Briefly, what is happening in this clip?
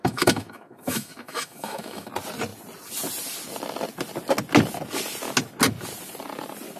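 Plastic glovebox of a Jeep Patriot being put back in place and latched shut: light knocks and scraping.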